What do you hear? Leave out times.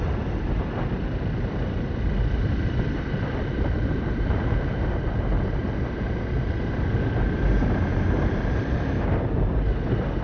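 Honda CRF250L single-cylinder motorcycle riding along at road speed, its engine running steadily under a heavy rush of wind on the microphone.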